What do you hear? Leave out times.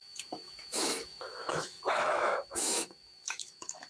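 A man's pained, rushing breaths and sniffles from the burn of the Paqui One Chip Challenge pepper chip.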